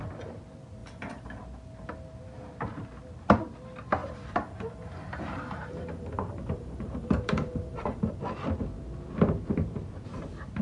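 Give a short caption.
Knocks, clicks and scraping as the amplifier panel of a Harman Kardon HK595 subwoofer is worked loose and pulled out of its cabinet.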